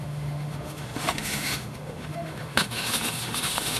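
Soft rustling and handling noises, with one sharp click about three seconds in, over a low steady hum that fades at about the same moment.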